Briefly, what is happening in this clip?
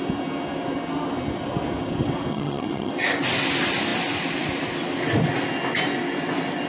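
Izu-Hakone Railway Sunzu Line electric train.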